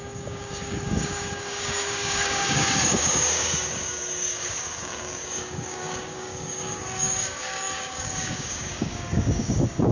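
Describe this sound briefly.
CopterX 500 electric RC helicopter flying overhead: a steady whine from its motor and rotor that rises and falls in pitch as it manoeuvres.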